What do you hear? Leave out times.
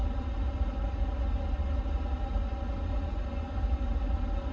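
Steady low rumble and hum of a powered-up airliner cockpit, with several constant tones held over it.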